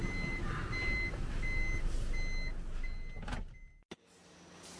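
A vehicle's repeated high warning beep, about one and a half beeps a second, over a low engine and traffic rumble. It all cuts off about three and a half seconds in, leaving a faint steady hum.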